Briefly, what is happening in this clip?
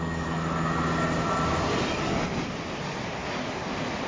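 Thameslink Class 700 electric multiple unit running through the station at speed.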